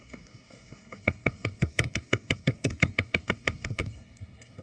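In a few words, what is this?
spoon stirring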